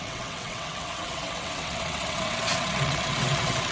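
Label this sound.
car engine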